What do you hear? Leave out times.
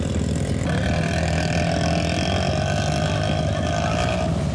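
Racing ATV engines running hard over a steady low rumble.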